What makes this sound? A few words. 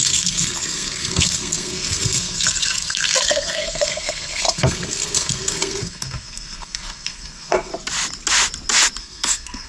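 spray bottle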